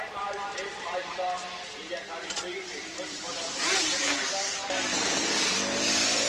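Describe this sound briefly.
Grand Prix two-stroke racing motorcycle engines revving, with voices around them.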